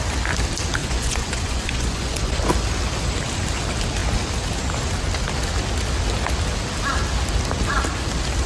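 Steady rain falling on forest trees, with scattered drops ticking on leaves and the wet path. A crow caws a few times near the end.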